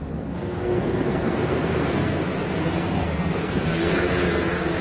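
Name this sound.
race cars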